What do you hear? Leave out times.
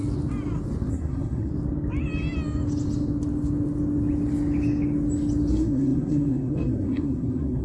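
Tabby kitten meowing.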